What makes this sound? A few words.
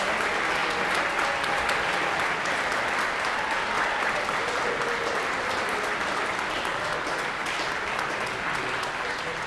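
applause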